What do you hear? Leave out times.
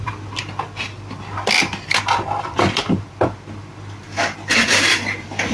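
Handling noise of a small plastic KVM switch box and its VGA cable: irregular clicks and knocks as the connector is plugged in and the box is moved.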